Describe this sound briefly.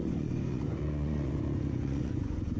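Dirt bike engine being ridden hard off-road, its revs rising and falling again and again as the rider works the throttle.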